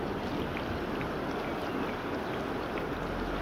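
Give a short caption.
Shallow river current running steadily over rocks.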